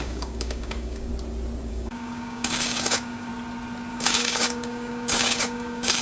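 A plastic bag of shredded cheese rustles in about four short bursts as handfuls are pulled out and sprinkled over the dip.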